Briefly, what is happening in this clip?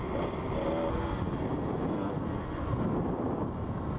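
Kawasaki KDX220 single-cylinder two-stroke dirt bike engine running under way, its revs rising and falling as the bike is ridden.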